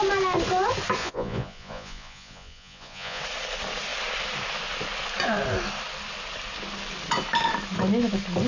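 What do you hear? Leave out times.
Flatbread dough deep-frying in hot oil in an iron kadai: a steady sizzle, with a few sharp clicks of a utensil against the pan.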